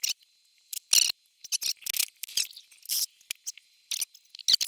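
Light, irregular clicks and rattles of the EV charger's plastic charging connector and cable being handled and lifted off the charger.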